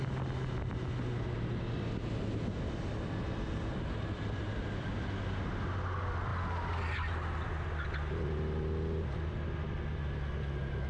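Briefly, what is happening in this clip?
Kawasaki Ninja ZX-10R's inline-four engine heard from the rider's seat.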